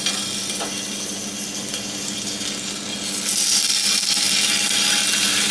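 Raw chicken breast strips sizzling in hot vegetable oil in a frying pan as they are laid in one by one. The sizzle starts suddenly and gets louder about three seconds in as more strips go into the oil.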